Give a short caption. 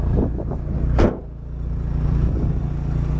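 Mazda RX-7 FD3S 13B-REW twin-turbo rotary engine idling steadily.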